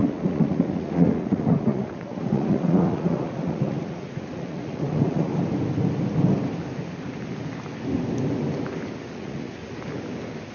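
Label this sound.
thunderstorm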